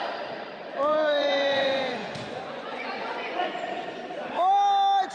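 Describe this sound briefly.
Basketball being dribbled and bounced on a hard indoor court, the bounces echoing around a large hall.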